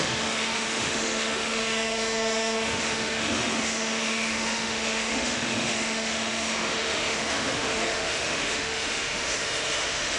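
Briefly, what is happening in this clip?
Horizontal hydraulic paper baler and its plant running: a steady mechanical hum with several held tones over a noisy rush.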